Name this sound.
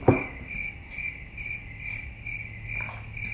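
cricket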